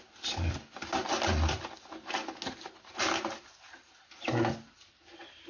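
Plastic parts of a Dudley 88 Turbo toilet siphon clicking and knocking as they are handled and pushed together, with a sharp knock about three seconds in.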